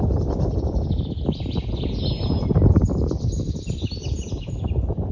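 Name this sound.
birds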